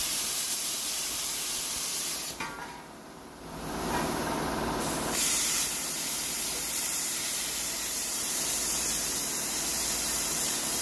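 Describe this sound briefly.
Plasma cutter hissing steadily as it cuts through the rusty steel of a truck frame. The cut stops and restarts several times.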